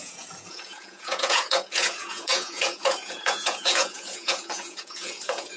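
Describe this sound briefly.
Steel ladle scraping and knocking against a coated cooking pot while stirring a thick spice paste.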